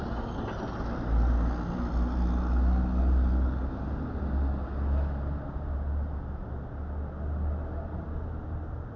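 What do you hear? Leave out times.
City street traffic at an intersection.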